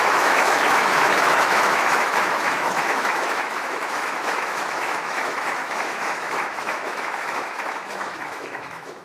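Audience applauding, loudest at the start and slowly fading away toward the end.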